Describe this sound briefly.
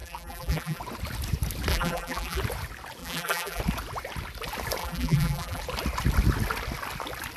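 Pangasius catfish crowding and gulping at the pond surface, with irregular splashing and slapping of water.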